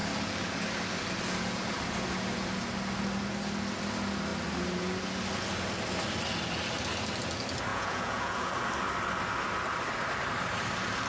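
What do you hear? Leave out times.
Road traffic on a city street.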